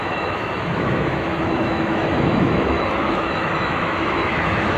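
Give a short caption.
Jet airliner engines running at low power while taxiing.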